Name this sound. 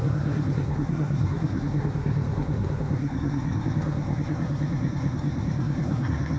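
car engine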